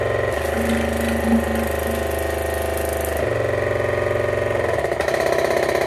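Waterpik Aquarius Professional water flosser running in floss mode: its pump motor buzzes steadily with a rapid, jackhammer-like pulsing. The tone shifts about half a second in, again near three and a half seconds, and once more near five seconds.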